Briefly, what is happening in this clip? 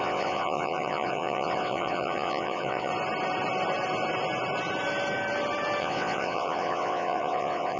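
Small electric blower-vacuum motor running loudly and steadily through its hose.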